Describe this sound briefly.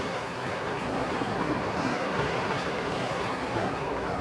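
Wind buffeting the microphone over the steady wash of sea waves: an even hiss with gusty low rumbles.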